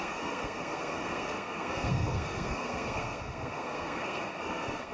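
Steady rushing of a mountain river flowing over gravel, with a gust of wind buffeting the microphone briefly about two seconds in.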